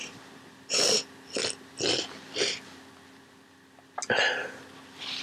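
A person with a heavy cold and congested sinuses sniffing and breathing hard through a stuffed nose: four short noisy sniffs a second or so in, the first the loudest, then more breathing building near the end.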